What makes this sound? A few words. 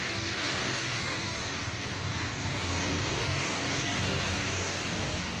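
motorcycle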